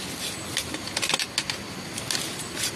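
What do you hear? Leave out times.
Scattered small clicks, taps and scrapes of a plastic switch-and-socket plate and its wires being handled while a screwdriver is held, as the wires are fitted to the terminals.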